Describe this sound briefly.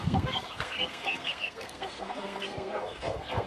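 A brood of ducklings peeping non-stop, many short high chirps that fall in pitch and overlap, with light splashing and soft knocks in the water of a plastic basin as they swim.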